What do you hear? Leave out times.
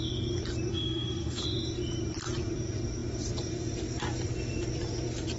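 Hermann's tortoise biting and tearing a romaine lettuce leaf.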